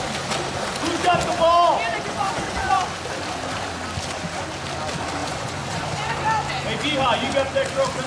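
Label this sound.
splashing water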